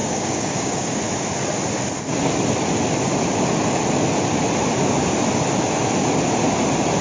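Steady rushing of a rocky stream flowing over stones. It dips briefly about two and a half seconds in and comes back a little louder.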